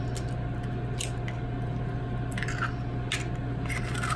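Eggshell being pulled apart over a bowl and the emptied shell halves handled: a few faint clicks and brief crunchy crackles of shell.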